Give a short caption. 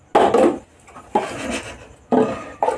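Plastic water bottle, partly filled, flipped over and over and landing on a hard tabletop with a knock and a thud, often toppling onto its side: failed bottle flips.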